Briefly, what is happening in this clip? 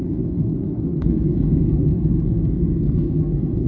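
Steady low rumble of a jet airliner cabin in flight: engine and airflow noise heard from a window seat.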